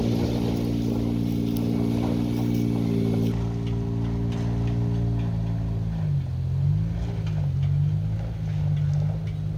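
Nissan Xterra's engine working steadily under load on a steep off-road hill climb, its revs dipping and picking back up twice about six and a half seconds in.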